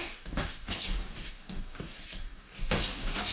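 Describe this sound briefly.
Boxing sparring: padded gloves landing on gloves, headgear and body as short thuds and slaps, mixed with shoes scuffing and stepping on rubber floor mats.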